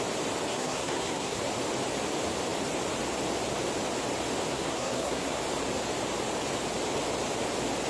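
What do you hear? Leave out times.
Steady rushing of flowing water, an even unbroken noise at a constant level.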